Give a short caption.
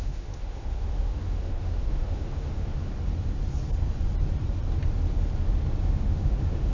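Car driving slowly on a paved road, heard from inside the cabin.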